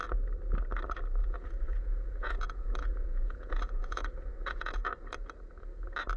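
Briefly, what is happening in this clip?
Bicycle ride heard through a bike-mounted action camera: a steady low rumble of wind and road vibration, with frequent irregular rattling clicks as the bike jolts over rough pavement.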